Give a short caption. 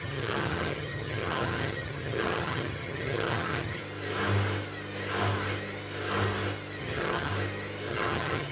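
Hoover DynamicNext DXA 48W3 front-loading washing machine tumbling a small load in water during a 40 °C baby wash. The motor hums steadily under a regular, rhythmic swish of clothes and water as the drum turns.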